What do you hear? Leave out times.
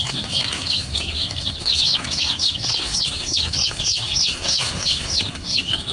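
Brood of Amber Star chicks peeping.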